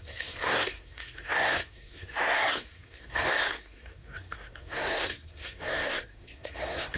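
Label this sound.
grooming brush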